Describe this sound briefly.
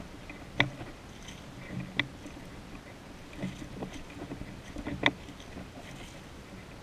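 Footsteps crunching through dry fallen leaves at a steady walking pace, with a few sharper snaps now and then.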